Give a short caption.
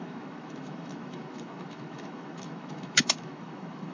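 Steady hum of a ceiling fan under faint computer keystrokes as text is typed.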